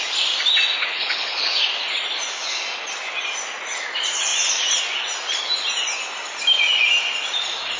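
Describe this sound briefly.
Small birds chirping and calling at irregular intervals, several short calls overlapping, over a faint steady hiss of outdoor background noise.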